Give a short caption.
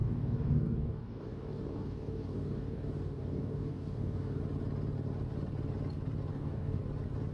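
Boat engine running steadily close by, heard from on board.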